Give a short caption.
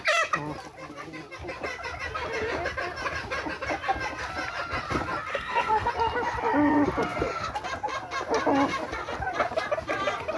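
Chickens clucking continually as they feed.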